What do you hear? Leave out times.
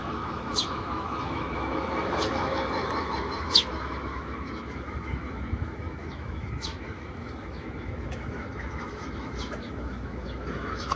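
Steady low rumble of distant urban traffic, with a few faint, short high ticks or chirps.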